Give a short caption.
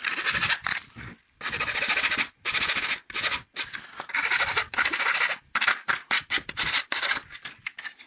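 Hand file rasping back and forth across a plastic-welded grille mounting tab, neatening the repair. Quick short strokes come first.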